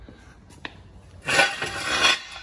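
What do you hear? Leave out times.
Steel jack stand clanking as it is handled and moved.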